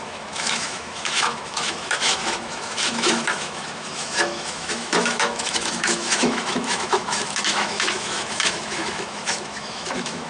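Battery hold-down strap being threaded, pulled tight and buckled over a battery in an aluminium diamond-plate box: irregular clicks, scrapes and rubbing from handling the strap and buckle.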